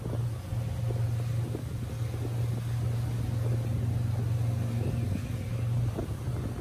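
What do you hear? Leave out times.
A passenger boat's engine running steadily with a deep, even hum, heard from on board.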